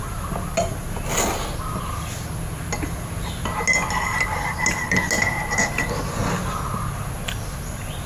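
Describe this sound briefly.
A ceramic mug, spoon and plate clinking and knocking on a table.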